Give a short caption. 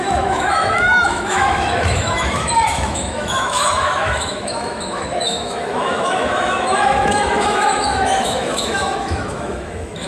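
Basketball game in a gym: a ball being dribbled on the hardwood court, with crowd and players' voices and shouts all through, echoing in the large hall.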